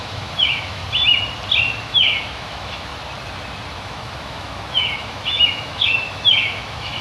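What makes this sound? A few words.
bird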